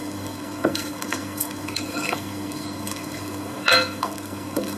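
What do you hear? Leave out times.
A metal spoon stirring lemon pieces in thick sugar syrup in a glass bowl.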